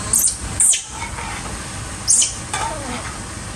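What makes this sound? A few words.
animal chirps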